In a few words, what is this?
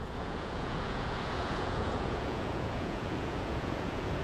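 river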